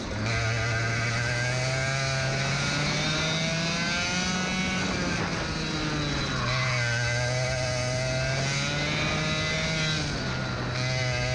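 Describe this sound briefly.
Racing kart engine heard from on board at full throttle. Its pitch climbs steadily along the straights and drops sharply each time the driver lifts and brakes for a corner, several times over.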